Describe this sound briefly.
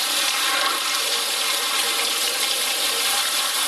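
Hose spray nozzle jetting water into the cabinet of a Maxi 310 refrigeration unit, a steady hiss with water splashing off the coils and frame as gunk and foam are washed out.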